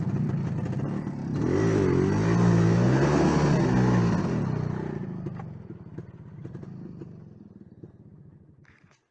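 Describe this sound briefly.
Sidecar motorcycle engine running at low speed and growing louder, revving as it picks its way over the logs of a broken bridge.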